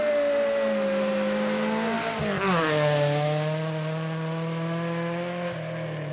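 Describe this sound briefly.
Rally car engine revving hard as the car passes on a gravel stage.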